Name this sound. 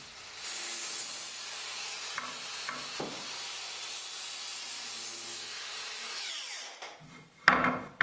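power tool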